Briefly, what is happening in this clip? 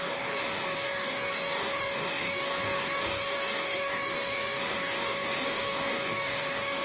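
Small transistor-driven Tesla coil running, its discharge between a wire tip and the secondary winding giving a steady hiss with a constant high hum.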